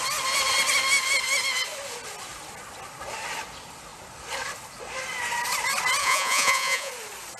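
Radio-controlled electric speedboat's motor whining at speed, in two spells of about two seconds each. Each spell ends with a falling pitch as the boat passes and eases off.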